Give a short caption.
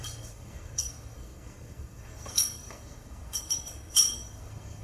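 A short iron bar and its snap clip being hooked onto the top pulley of a cable machine.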